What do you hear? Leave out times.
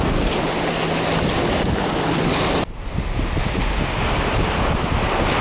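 Small lake waves washing onto a sandy shore, mixed with wind buffeting the microphone as a steady rushing noise.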